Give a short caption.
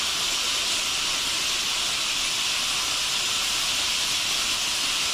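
Massed calling of a huge flock of bramblings, thousands of birds at once, merging into a steady high hissing chatter.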